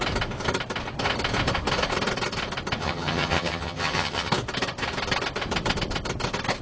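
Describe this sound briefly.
Chain lift of an Intamin wooden roller coaster hauling the train up the lift hill: a steady, rapid clacking of chain and ratchet under the cars.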